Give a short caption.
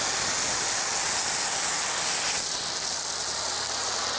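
Foam cannon spraying thick car shampoo foam: a steady hiss of spray.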